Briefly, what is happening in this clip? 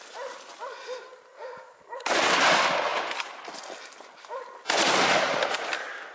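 Hunting dogs yelping and barking.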